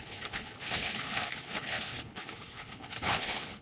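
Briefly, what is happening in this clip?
Irregular rustling and rubbing handling noises as seasoned pork tenderloin is worked and rolled through loose spice rub.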